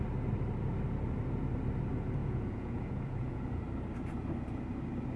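Scania R 540's V8 diesel engine running steadily at low revs as the truck creeps forward, heard from inside the cab.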